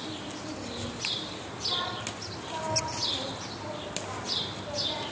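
Small birds chirping in short, repeated, falling calls, mixed with lower pitched notes and sharp ticks about every second.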